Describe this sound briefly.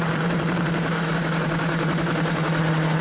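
Sport motorcycle engine at track speed, heard onboard over heavy wind rush: the engine note sags slightly through a corner.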